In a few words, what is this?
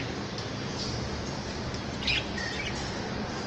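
budgerigar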